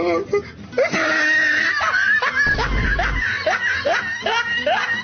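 Loud laughter: a quick run of short 'ha' bursts, about three a second, starting about a second in.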